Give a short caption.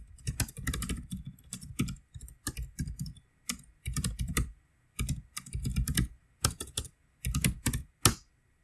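Typing on a computer keyboard: bursts of rapid keystrokes with short pauses between them, as terminal commands are typed and entered.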